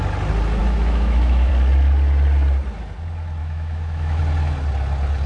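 Wheel loader's diesel engine heard from inside the cab, revving up and then dropping back sharply about two and a half seconds in, and picking up again near the end.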